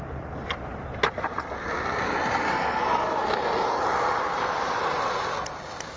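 Skateboard wheels rolling over pavement, growing louder toward the middle and fading near the end, with a few sharp clicks along the way.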